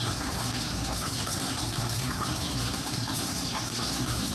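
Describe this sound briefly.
Water trickling and splashing steadily as it pours from the spout of a cascading-jug garden fountain into the pot below.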